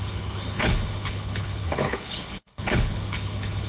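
Two sharp, loud knocks about two seconds apart over a steady low hum, with the sound cutting out completely for a moment just before the second knock.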